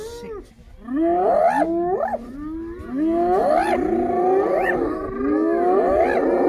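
A pack of spotted hyenas calling together: many overlapping calls that sweep up steeply in pitch and fall away, repeated over and over, with a short lull about half a second in.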